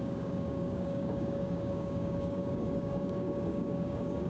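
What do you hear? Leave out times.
Cabin noise of a moving public-transport vehicle: a steady running rumble with a constant hum tone through it.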